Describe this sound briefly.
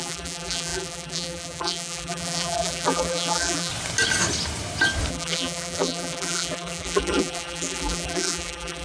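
Cooking in a pot: a steady sizzling hiss with scattered clinks and knocks of a utensil against the pot.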